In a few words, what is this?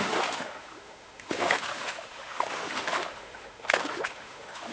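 lake water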